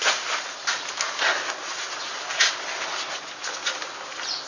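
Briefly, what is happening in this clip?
Handling noises while refuelling a tractor: its fuel filler cap is taken off, and a plastic jerry can with a metal spout is picked up and brought to the tank. An irregular run of clicks, knocks and scraping.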